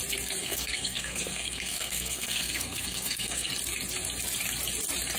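Breaded bass fillets sizzling and crackling steadily in hot oil in a frying pan, nearly done.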